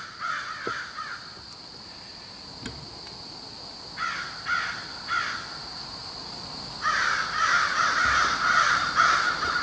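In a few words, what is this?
crow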